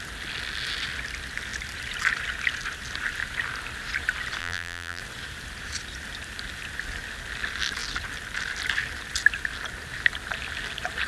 river flow listened through underwater microphones